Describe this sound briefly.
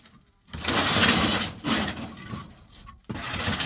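Hollow concrete blocks being handled off a pickup truck bed.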